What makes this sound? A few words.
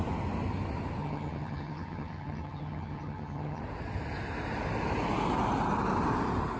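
reversing alarm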